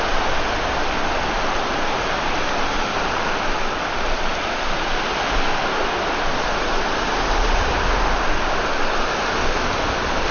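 Steady rushing wash of small surf breaking and running up a flat sandy beach, with a gusting low rumble of wind on the microphone.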